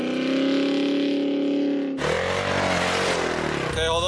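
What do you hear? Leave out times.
First-generation Ford GT's supercharged V8 revving up and down again and again, its pitch swooping as the wheels spin and the car slides sideways on snow.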